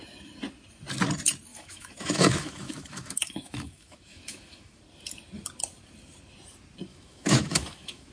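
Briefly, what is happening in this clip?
Freezer frost crunching as it is scooped with a metal spoon and eaten: irregular crisp crunches and scrapes.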